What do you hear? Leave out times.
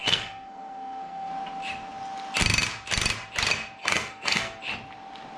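Cordless impact driver hammering in short trigger bursts as it tightens a nut on the grinder's drive pulley, which is held with an adjustable wrench.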